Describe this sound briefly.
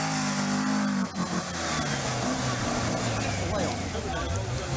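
VW Beetle's air-cooled flat-four engine revving hard under load on a muddy climb.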